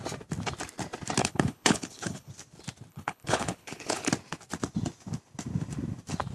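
Donkey foal's hooves stepping and scuffing on gravelly dirt in irregular knocks and scrapes as it pushes a ball along the ground with its nose and legs.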